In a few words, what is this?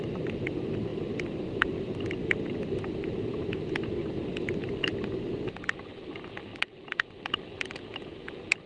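rain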